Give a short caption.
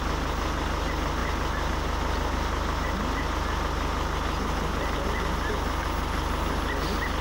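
A vehicle engine idling steadily, a low, even rumble, with faint short high chirps here and there.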